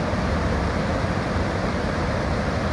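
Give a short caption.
Benham Falls on the Deschutes River, heard from its base: whitewater rushing in a loud, steady, unbroken wash that never changes in level.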